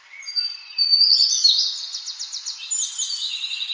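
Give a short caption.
Birdsong.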